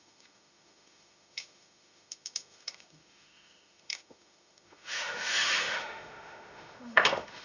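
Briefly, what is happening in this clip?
A metal spoon clinking now and then against a ceramic bowl and a cast-iron skillet as filling is spooned onto bread, over a faint sizzle.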